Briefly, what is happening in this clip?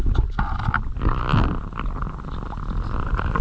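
Underwater sound picked up by a camera submerged with a swimming diver.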